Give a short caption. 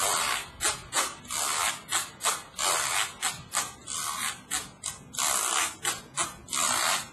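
Plastic fork scraped along the spiral binding of a book, played as a homemade scraping instrument with a ratchet-like rasp. Two single strokes come first.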